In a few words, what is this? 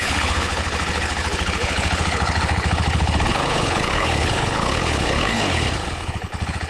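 motorcycle engine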